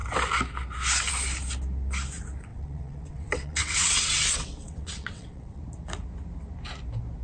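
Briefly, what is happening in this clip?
Card stock rustling and sliding as invitation cards are pulled out of a paper pocket sleeve.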